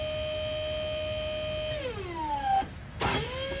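Electric motor of a battery-powered KTI double hydraulic pump running with a steady whine, driving a gravity-tilt cylinder out. About two seconds in it winds down with a falling pitch. A sharp click follows, and the motor starts again with a quickly rising whine that settles to a steady run.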